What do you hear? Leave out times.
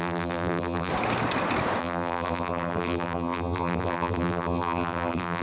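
Wind buffeting the microphone of a bicycle-mounted camera while riding at about 15 km/h, mixed with road traffic running alongside. Scattered short knocks and rattles come through as the bike rolls over the path.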